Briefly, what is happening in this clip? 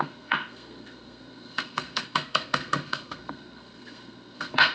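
Kitchen knife chopping fresh garlic cloves on a wooden cutting board.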